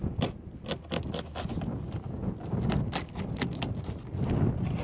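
Knife cutting into a frozen crab on a cutting board: an irregular run of sharp cracks and knocks as the blade works through the hard, frozen shell. Wind rumbles on the microphone underneath.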